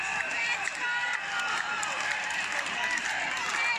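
A crowd applauding and cheering, many voices shouting at once over steady clapping.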